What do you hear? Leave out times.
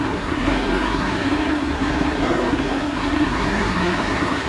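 Heavy diesel engines of earthmoving machinery, a bulldozer and dump trucks, running steadily.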